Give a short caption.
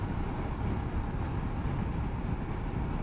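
Jawa Perak motorcycle being ridden, its engine noise buried under steady wind rush on the helmet-mounted microphone.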